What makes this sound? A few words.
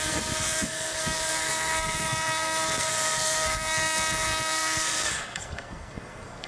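model airboat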